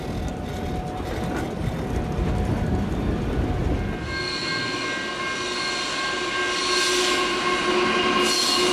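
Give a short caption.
Three train recordings in a row. First a steam locomotive working past with rapid exhaust beats and clatter.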